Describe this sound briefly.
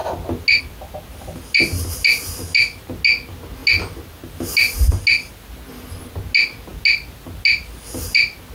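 Bosch Serie 6 washing machine's control panel beeping at each button press.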